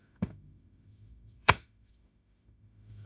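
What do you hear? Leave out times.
Axe chopping into wood: two light knocks.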